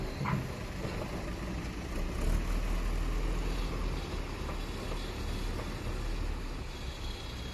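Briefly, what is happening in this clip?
Heavy diesel dump trucks running at low speed, a deep engine rumble that swells and eases as they crawl through mud and potholes.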